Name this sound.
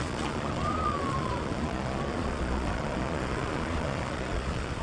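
ocean waves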